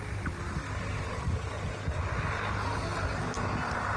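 Wind buffeting the microphone as a fluctuating low rumble, with a few light rustles and snaps from leafy plants being handled.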